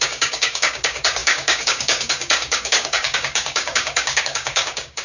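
Tarot deck being shuffled by hand: a rapid, even run of soft card clicks, many a second, that stops just before the end.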